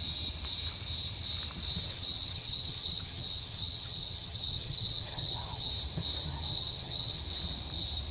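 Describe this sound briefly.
Cicadas singing.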